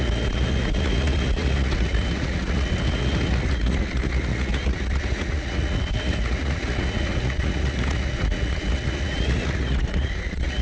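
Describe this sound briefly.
The Freewing Stinger 90's electric ducted fan whining at low, varying taxi power.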